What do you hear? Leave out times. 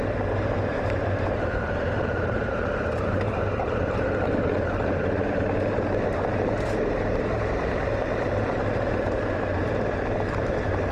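Onboard sound of a Honda Africa Twin CRF1000's parallel-twin engine running steadily on a gravel track, mixed with wind rush and the crunch of tyres on gravel.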